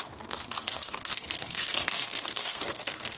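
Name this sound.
foil wrapper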